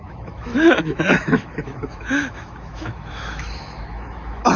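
A man chuckling and laughing in a few short sounds, with one sharp sound near the end. A low rumble of an approaching train grows underneath toward the end.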